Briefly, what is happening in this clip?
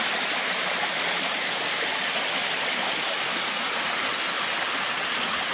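Small tiered waterfall on a mountain stream.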